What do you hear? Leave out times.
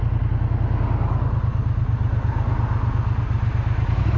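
Triumph Street Twin's 900 cc parallel-twin engine and exhaust running under way. The engine pulls at a steady speed.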